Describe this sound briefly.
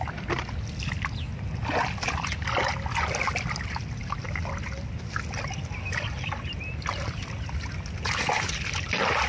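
Bare feet and hands sloshing and squelching through a shallow muddy puddle in short, irregular splashes.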